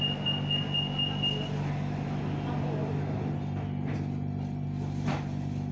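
BTS Skytrain door-closing warning: a rapid run of high beeps for about two seconds over the train's steady hum, then two sharp knocks a second apart as the train starts to pull out of the station.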